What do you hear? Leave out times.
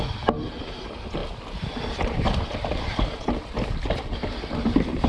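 Mountain bike riding down a dirt forest trail: tyres rolling over dirt, roots and leaves, with a steady stream of rattles and knocks from the bike over the bumps.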